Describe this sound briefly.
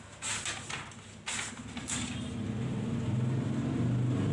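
Marker pen writing on a whiteboard.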